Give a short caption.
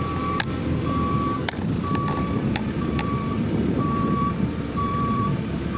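A JCB 535-140 telehandler's diesel engine running under way.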